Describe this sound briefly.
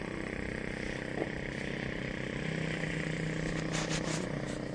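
Electric motor and large propeller of a big RC model plane droning steadily in flight, the pitch shifting a few times.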